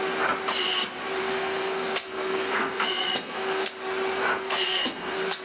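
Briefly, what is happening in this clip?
Tool turret of a 2010 Mazak Quick Turn Nexus 200-II CNC lathe indexing from station to station.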